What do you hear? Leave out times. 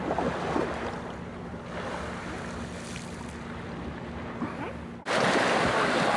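Wind buffeting the microphone over choppy sea water lapping and splashing around a kayak.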